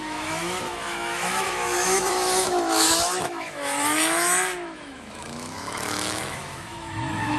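A car engine revving up and down repeatedly as the car spins donuts, with its tyres squealing and skidding on the pavement. The squeal is sharpest about two and a half seconds in.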